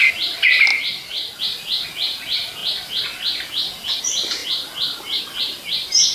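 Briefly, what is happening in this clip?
A mix of forest birds calling.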